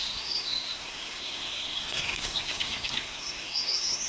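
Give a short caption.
Outdoor backyard ambience with small birds chirping and trilling throughout.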